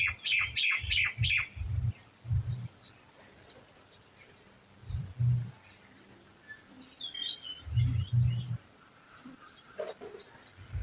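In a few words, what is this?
house sparrow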